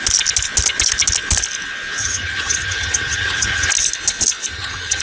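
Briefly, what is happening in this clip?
Typing on a computer keyboard.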